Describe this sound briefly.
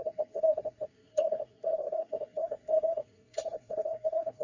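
Morse code (CW) sent on a homemade 3D-printed single-lever paddle, heard as the Yaesu transceiver's sidetone: one steady mid-pitched beep keyed rapidly into dits and dahs, with a few sharp clicks.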